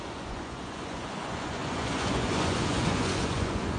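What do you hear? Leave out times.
Sea waves washing and breaking against the rock boulders of a breakwater.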